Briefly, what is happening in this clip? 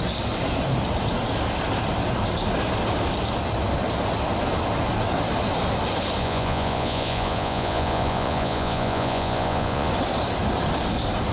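ED4MK electric multiple unit running at speed, heard from aboard: a steady rumble of wheels on rails, with frequent short high squeaks and clicks from the wheels.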